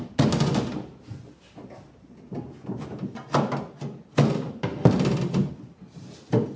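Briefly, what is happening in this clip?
Aluminum deck panels and support strips knocking and clanking as they are fitted into an aluminum jon boat's bow: a string of irregular thunks and scrapes.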